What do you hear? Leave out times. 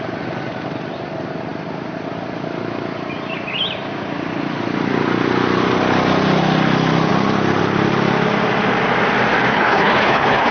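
Motorbike engines passing on a road.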